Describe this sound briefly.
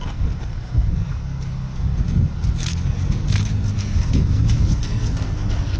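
Wind rumbling on the camera's microphone, with scattered sharp clicks of a runner's footfalls on the pavement as the runner passes close by.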